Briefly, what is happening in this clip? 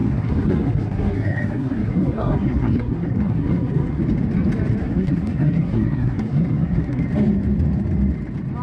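Wooden roller coaster train running along its track, heard from on board as a loud, continuous rumble of wheels on rail.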